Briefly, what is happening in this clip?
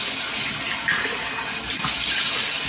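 Bathroom sink tap running with water splashing as hands rinse the face after a shave.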